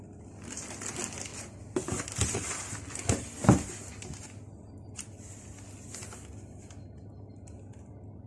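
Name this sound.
plastic packaging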